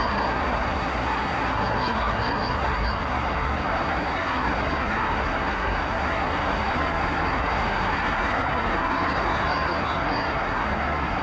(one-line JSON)
{"title": "IJ-tunnel, Amsterdam, Nederland - Wasted Sound IJ-tunnel", "date": "2019-12-04 12:39:00", "description": "Wasted Material\n‘‘In our mind it simply still has to be useful and this is where creativity comes in. The need to create gets filled with this big pile of material with potential, if only it could be figured out what ....... The big collection of materials that ones where useful and now became useless triggers our creativity. Driven by fear of messing up the ecological system. Personally I see waste as the base where creativity can grow on.’’", "latitude": "52.38", "longitude": "4.91", "altitude": "2", "timezone": "Europe/Amsterdam"}